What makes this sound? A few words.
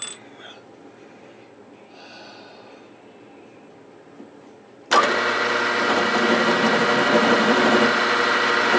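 milling machine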